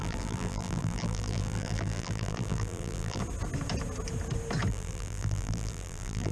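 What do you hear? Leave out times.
Irregular light clicks and small metal rattles of an Allen key and screws being worked on a steel switch plate at a car's lower dash.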